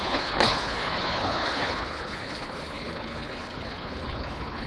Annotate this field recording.
Passing cars and small car crash.